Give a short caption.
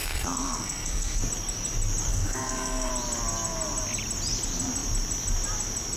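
Steady high-pitched drone of insects.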